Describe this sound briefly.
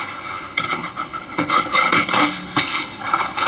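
Plastic courier mailer bag being handled and pulled open on a table, crinkling, with a few sharp clicks and knocks.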